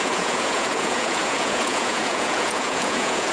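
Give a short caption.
A small stream running, a steady rush of flowing water, with a thin, steady high tone above it.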